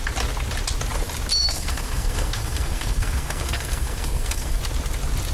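Background noise of a recording: a steady low rumble with scattered faint clicks, and a brief high chirp about one and a half seconds in.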